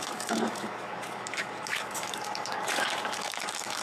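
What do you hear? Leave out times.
Plastic toy packaging being handled and peeled open: a clear plastic tube and its printed sleeve crinkling and crackling in irregular bursts.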